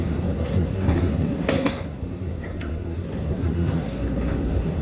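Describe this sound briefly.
Scattered metal clinks and knocks of steel pipe and bar clamps being set and adjusted on a wooden cabinet carcass.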